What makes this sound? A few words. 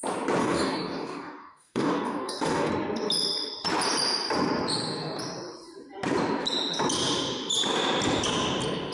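handball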